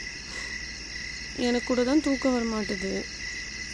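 Crickets chirring steadily at night, with a person's voice making a short wordless murmur in the middle, louder than the crickets.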